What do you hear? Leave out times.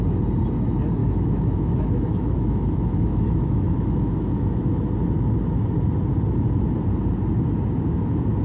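Boeing 737 cabin noise heard at a window seat during descent: a steady rush of engines and airflow, with a faint steady tone above it and no change in level.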